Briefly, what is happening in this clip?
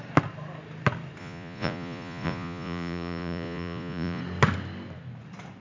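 Football being kicked.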